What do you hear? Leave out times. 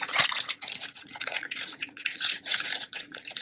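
Thin plastic zip-lock bag holding false nail tips, crinkling and rustling in irregular bursts as it is handled.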